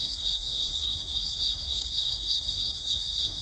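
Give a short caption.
Chorus of autumn insects singing: steady high-pitched chirping from several insects at once, pulsing rapidly without a break.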